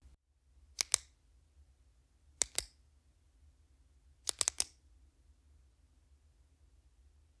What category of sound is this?
Sound effects > Objects / House appliances